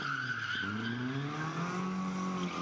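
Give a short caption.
FSO Polonez rally car's engine revving hard, its pitch climbing and dropping again and again as the car accelerates and brakes through tight turns, with tyres squealing at times.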